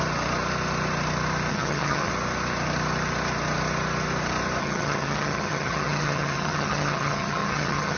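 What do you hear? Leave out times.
The small engine of a hand-guided thermoplastic road-marking machine running steadily at an even speed.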